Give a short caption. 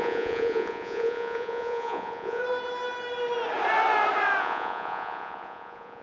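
Packed stadium crowd of AS Roma supporters chanting in unison in long, held notes.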